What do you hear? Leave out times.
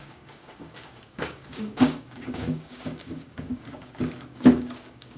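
Plastic lid of a flatbed scanner being handled, with a series of knocks and clicks.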